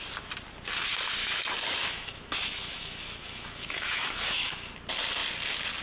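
Paper pages of a book rustling as they are handled and turned, in four or five short rustling spells with a few small clicks.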